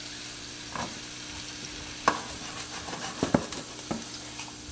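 Asparagus sizzling in a frying pan of hot butter, garlic and lemon, being stirred, with a few sharp clicks against the pan about a second apart.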